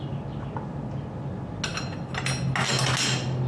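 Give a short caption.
Metal parts clinking and rattling in two bunches as a steel engine-mount bracket and its hardware are picked up and handled.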